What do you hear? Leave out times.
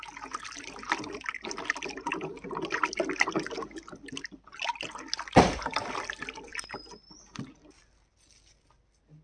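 Wooden stick stirring a thick, frothy homemade laundry-soap mixture of caustic soda in a plastic bucket: churning, sloshing liquid with frequent clicks, in spells broken by short pauses.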